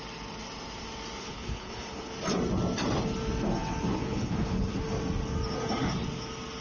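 Hydraulic alfalfa baler's power unit running with a steady hum. About two and a half seconds in, a louder stretch of scraping, rustling and clatter starts and lasts several seconds as a bagged bale comes out of the baling chamber.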